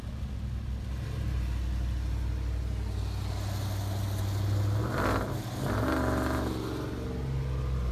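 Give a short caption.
Dodge Ram 1500 pickup's engine and exhaust heard from inside the cab with the windows up while driving: a steady low drone.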